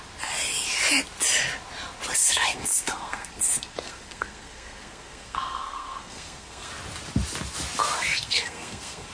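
A woman whispering in short, breathy phrases broken by pauses.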